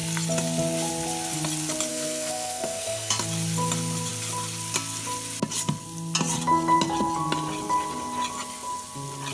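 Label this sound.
frying garlic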